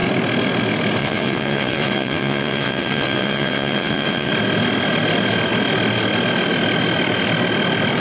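Steady mechanical running noise with a constant high whine from a firing gas furnace and the combustion checker's sampling pump drawing flue gas through its hose.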